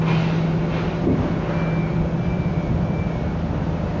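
A steady low engine hum, with three faint short high beeps in a row from about two seconds in.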